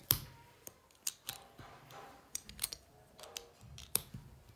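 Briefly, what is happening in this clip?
Plastic Lego bricks clicking and knocking as they are pressed onto a stack by hand: a handful of sharp clicks.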